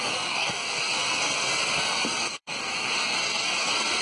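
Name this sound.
waterfall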